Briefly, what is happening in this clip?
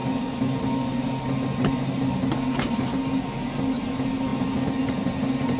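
A steady machine hum with a few faint ticks.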